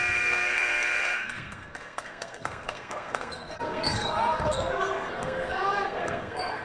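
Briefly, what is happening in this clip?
Basketball game sounds in a reverberant gym: a ball dribbling, sneakers squeaking and players and spectators calling out.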